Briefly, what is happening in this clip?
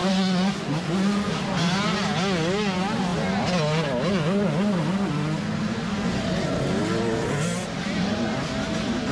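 Several youth dirt bike engines revving at once, their pitches rising and falling quickly and overlapping as the riders work the throttle.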